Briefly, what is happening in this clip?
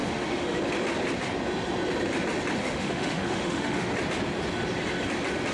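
Covered hopper cars of a freight train rolling past close by: a steady rumble of steel wheels on rail with a repeating clickety-clack as the wheel sets cross the rail joints.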